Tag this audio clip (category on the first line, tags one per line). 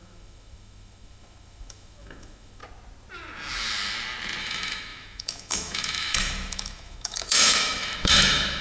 Sound effects > Objects / House appliances
attic
lock
opening